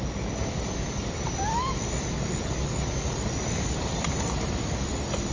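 A baby macaque giving two short squeaky calls, the first rising in pitch about one and a half seconds in and the second near the end, over a steady low rumble and faint thin high tones.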